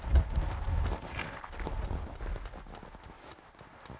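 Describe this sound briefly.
A small metal ball bouncing again and again on a metallic glass plate inside a clear tube, its clicks coming ever faster as the bounces shrink.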